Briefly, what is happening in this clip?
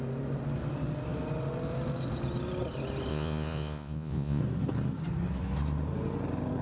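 Car engines accelerating and revving as they drive past, the engine pitch climbing and dropping again several times.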